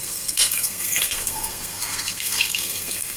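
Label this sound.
frying food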